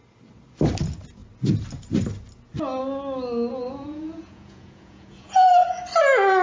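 Weimaraner whining in pitched, wavering calls: first a softer whine about two and a half seconds in, then a louder, higher whine-howl that drops in pitch at its end. A few short noisy bursts come just before.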